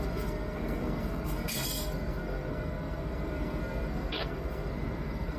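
Loud, steady drone of ship's machinery, with a short burst of hiss about one and a half seconds in and a brief click later on.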